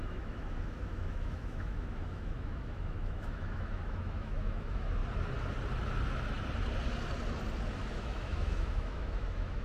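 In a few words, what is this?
traffic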